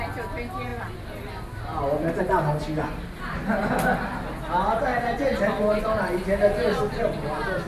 Ln., Kangding Rd., Wanhua Dist., Taipei City - SoundWalk